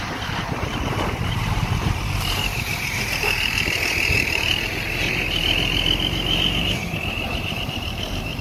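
Heavy machine's engine running steadily, with a high whine that comes in about two and a half seconds in and fades near the end.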